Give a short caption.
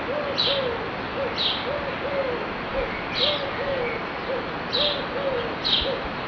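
Garden birdsong.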